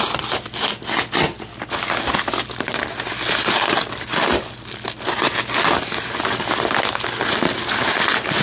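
Kraft paper mailer envelope being torn open and crumpled by hand: irregular rustling and crinkling, broken by several sharp rips, the loudest about one and a half and four and a half seconds in.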